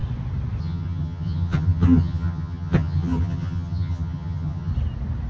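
A few sharp smacks of boxing gloves landing during sparring, the loudest about three seconds in, over a steady wind rumble on the microphone, with a bird chirping repeatedly.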